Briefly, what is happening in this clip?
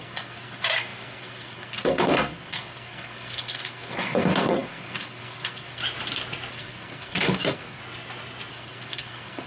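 Handguns being set down one after another on a wooden tabletop.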